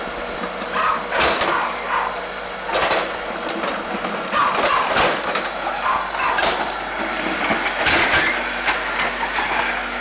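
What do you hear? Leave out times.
Backhoe loader's engine running steadily, with repeated sharp clanks and knocks from the bucket and arm as it works through piled-up earth and rubble.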